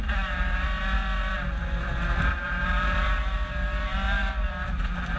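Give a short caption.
Toyota AE86's four-cylinder engine heard from inside the cabin, revving hard through the gears: its pitch climbs steadily several times and drops back at each gear change.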